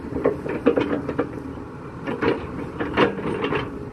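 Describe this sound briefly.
Kato crawler excavator's diesel engine running under hydraulic load as the bucket digs and swings wet mud, with frequent sharp clanks and knocks from the bucket and boom linkage.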